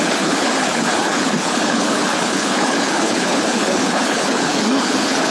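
A high waterfall plunging over a rock cliff into the pool far below, heard as a steady, even rush of water.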